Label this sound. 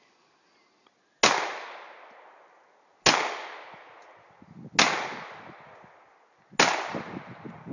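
pistol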